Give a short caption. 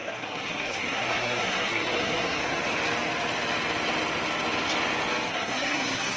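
Homemade table circular saw running steadily and ripping a coconut-wood beam lengthwise, the blade whining through the cut.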